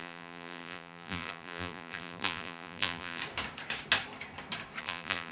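Shelties' claws clicking faintly and irregularly on a wooden floor as the dogs walk about, in a scatter of light ticks.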